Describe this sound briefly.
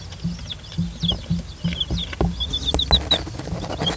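Eight-day-old silver laced Wyandotte chicks peeping: many short, high chirps in quick clusters, with a few sharp knocks and some rustling.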